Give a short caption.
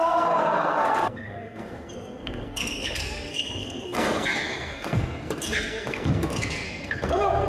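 Doubles badminton rally on a wooden hall court: rackets strike the shuttlecock again and again in sharp, ringing hits.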